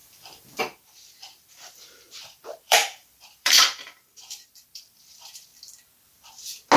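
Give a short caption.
Sharp clicks and knocks from handling a small glass jar with a plastic lid over a cooking pot.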